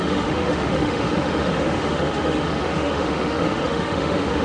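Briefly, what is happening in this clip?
Steady car cabin noise while driving on a snow-covered road: engine and tyre noise heard from inside the car, even and unbroken.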